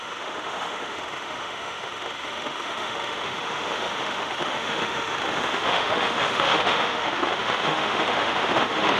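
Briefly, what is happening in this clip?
Go-kart engine running on track, heard from the driver's seat with wind rushing over the microphone.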